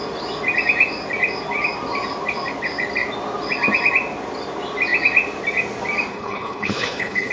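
Chirping from a cat-entertainment nature DVD playing on a television: short, rapid trills of several pulses each, about two a second with pauses. A soft knock about seven seconds in.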